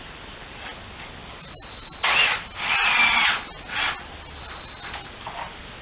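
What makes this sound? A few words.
cordless drill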